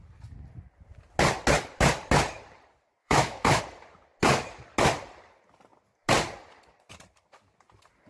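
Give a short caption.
About ten gunshots from a competitor's shouldered long gun.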